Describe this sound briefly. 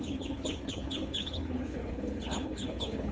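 Muscovy ducklings peeping: quick runs of short, high calls from several birds, broken by brief pauses.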